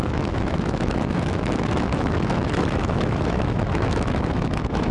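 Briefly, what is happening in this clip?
Yamaha R6 sport bike's inline-four engine at track speed, largely buried under heavy wind rush on the microphone.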